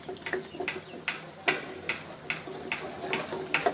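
Wire balloon whisk beating cake batter in a ceramic bowl, the tines clicking against the bowl about three times a second.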